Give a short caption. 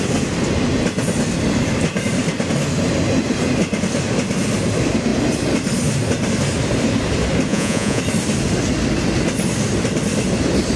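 Ringling Bros. and Barnum & Bailey circus train cars rolling steadily past: a continuous rumble with a rapid stream of wheel clicks over the rail joints.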